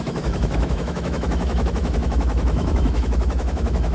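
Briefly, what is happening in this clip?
Sustained, dense automatic gunfire from a war-film battle soundtrack, continuous and loud, over a steady low rumble.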